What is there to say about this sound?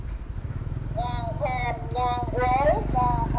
Speech > Solo speech
Man sell food say 'Rau thơm, rau rỗ, rau thương, ... cô bác ơi'. Record use iPhone 7 Plus smart phone 2025.11.21 07:35